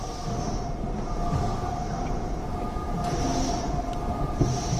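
Odakyu 3000-series electric train standing at an underground platform: a steady whine from its onboard equipment, with a high hiss that swells and fades every second or two.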